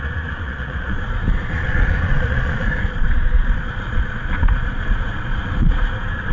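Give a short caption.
Polaris two-stroke snowmobile engines idling steadily.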